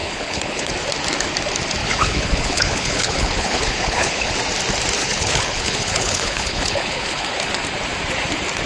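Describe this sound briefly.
Open wood fire crackling under an iron wok, with scattered sharp pops over a steady rushing hiss.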